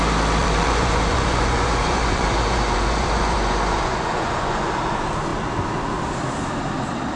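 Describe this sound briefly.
MAN TGX 18.470 truck's diesel engine running under way, a steady low drone over tyre and road noise.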